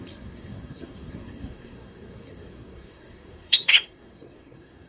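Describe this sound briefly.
Red-whiskered bulbuls at the nest: six sharp, downward-sweeping chirps, several in quick pairs, over a steady run of faint high twittering.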